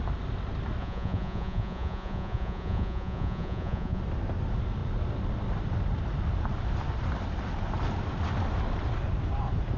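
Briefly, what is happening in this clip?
A vehicle driving along a gravel forest road: a steady low engine and tyre rumble, with wind on the microphone and a few sharp clicks from stones and gravel.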